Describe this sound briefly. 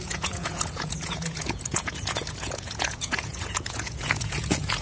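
Two puppies licking and lapping up a thick white food from a tray: a quiet, steady run of wet smacking clicks.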